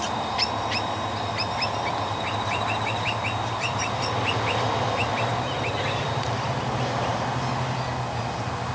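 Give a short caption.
A Silva fox whistle, a predator call that imitates a distressed animal to lure in a feral cat, is blown in four short loud calls in quick succession.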